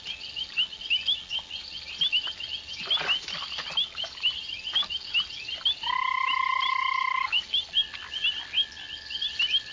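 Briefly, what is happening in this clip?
Night chorus of frogs.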